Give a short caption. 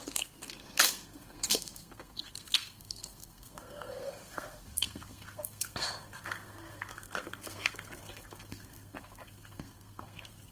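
Close-up eating sounds: chewing, wet mouth sounds and crunching of spicy braised monkfish with bean sprouts, with light clicks of chopsticks and dishes.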